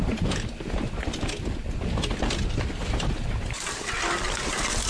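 Mountain bike riding down a rough dirt trail: a steady rumble of tyres over the ground with frequent rattles and clicks from the bike, and wind on the microphone. A louder hiss comes in about four seconds in.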